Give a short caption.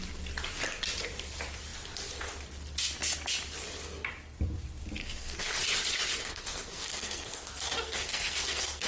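Crinkling and rustling as gloved hands handle paper tissue and small items, with many light clicks and taps.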